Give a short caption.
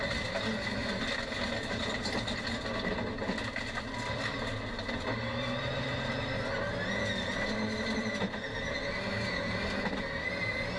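Touring autocross race car engine running at high revs under hard acceleration, heard from inside the stripped cabin. The pitch rises and falls with the throttle.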